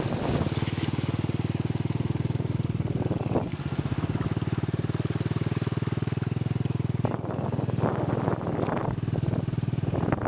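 Engine of an open vehicle heard from aboard, running steadily at an even speed along a dirt road; the steady note breaks up and becomes uneven about seven and a half seconds in.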